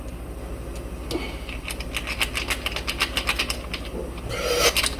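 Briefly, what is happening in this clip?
Small plastic noodle seasoning sachets being torn and squeezed by hand.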